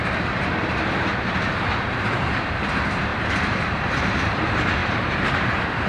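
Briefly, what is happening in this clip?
Freight train of ballast-loaded hopper cars rolling slowly past, a steady rumble of steel wheels on rail.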